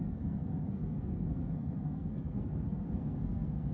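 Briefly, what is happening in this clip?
Airbus A320-232's IAE V2500 turbofans at takeoff thrust during the takeoff roll, heard inside the cabin over the wing as a loud, steady deep rumble.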